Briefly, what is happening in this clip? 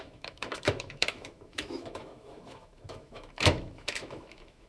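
Plastic control panel of a Hoover washing machine being unclipped by hand: a series of clicks and knocks as the clips are released.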